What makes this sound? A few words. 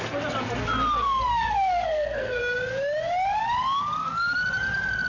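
siren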